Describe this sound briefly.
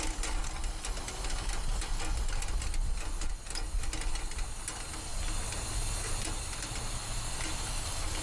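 An aerosol paint can spraying in a steady hiss from a wheeled field line-marking machine as it is pushed over grass, with scattered clicks and rattles from the cart. A steady low rumble runs underneath.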